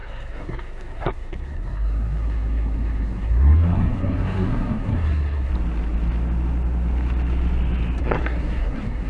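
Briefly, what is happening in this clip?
Car engine and road noise while driving.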